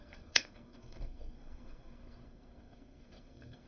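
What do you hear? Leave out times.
A person chewing a bite of cheeseburger, with many small mouth clicks and a few sharper smacks, over a faint steady hum.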